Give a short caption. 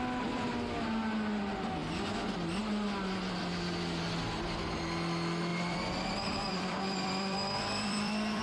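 Schnitzer BMW 320 Turbo Group 5 race car's turbocharged four-cylinder engine under hard racing load, heard from inside the cockpit.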